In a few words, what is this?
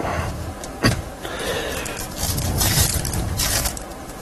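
card pack wrapper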